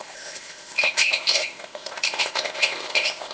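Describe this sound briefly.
Cordless drill with a foam polishing pad running at low speed against a steel axe head, with a steady motor whine.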